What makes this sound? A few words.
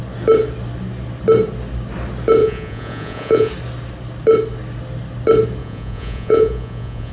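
computer beep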